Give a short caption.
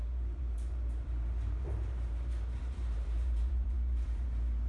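Schindler 330A hydraulic elevator car travelling upward, heard from inside the cab: a steady low rumble with a faint hum of steady tones above it.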